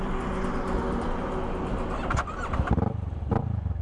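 Kawasaki Z650 parallel-twin engine idling with a steady low rumble, over a rush of road traffic that fades after about three seconds. Three sharp knocks come in the second half.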